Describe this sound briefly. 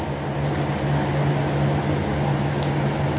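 Steady hum of an electric fan running, with a few faint clicks and taps from small handling noises.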